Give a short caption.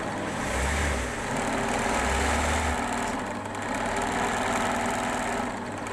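Electric sewing machine running steadily as its needle stitches an embroidery outline through hooped fabric.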